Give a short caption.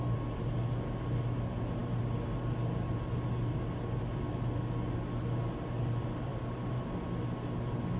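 Steady low machinery hum with a thin steady high tone above it, unchanging throughout.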